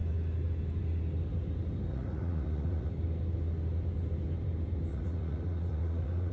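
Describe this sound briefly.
Steady jet airliner cabin noise in flight: engine and airflow rumble with a strong low hum.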